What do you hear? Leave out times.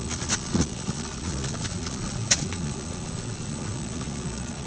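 Hand car wash: faint, scattered ticks and patter from the wet, soapy car as a wash mitt is worked over the paint.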